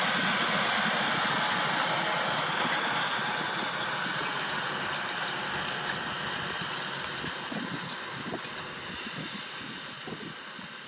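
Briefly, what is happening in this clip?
Case IH Quadtrac 620 tractor's big diesel engine working under load as it pulls a wide cultivator.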